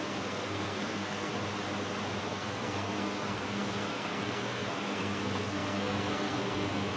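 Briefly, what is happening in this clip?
A steady, even hiss with a low hum beneath it; no distinct calls, knocks or other single sounds stand out.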